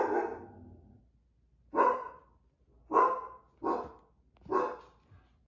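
A woman coughing five times in separate, sudden coughs about a second apart, the first one trailing off longest.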